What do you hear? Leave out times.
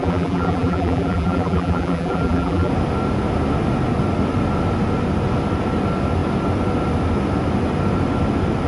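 Wave soldering machine running: a steady mechanical hum and rush with a thin, constant high whine, unchanged throughout.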